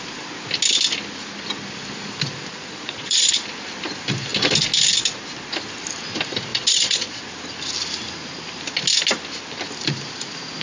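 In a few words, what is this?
ratchet wrench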